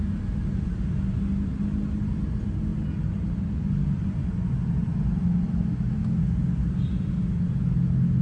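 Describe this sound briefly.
Steady rumble of engines and tyres in slow, stop-and-go city traffic of cars and motor scooters.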